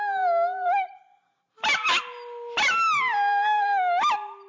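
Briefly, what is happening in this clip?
An American Eskimo dog howling together with a woman who howls along, in about six loud phrases with short breaks between them. Two voices sound at once: a long held note that slowly sinks, and a higher howl that wavers and swoops up and down above it.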